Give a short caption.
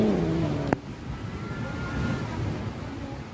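Domestic cat yowling during mating.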